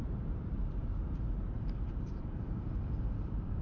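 Steady road noise inside a moving car's cabin: a low, even rumble of tyres and engine at highway speed.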